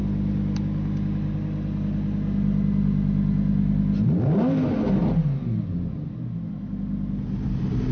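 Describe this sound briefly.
Lamborghini Huracan Performante's 5.2-litre V10 heard from inside the cabin: idling steadily.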